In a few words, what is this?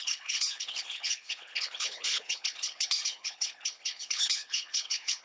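lovebird chick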